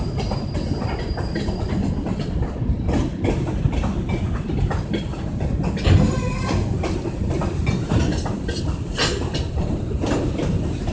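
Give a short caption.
Kansas City Southern de México freight train's open-top cars rolling past in a steady rumble, the wheels clicking irregularly over rail joints.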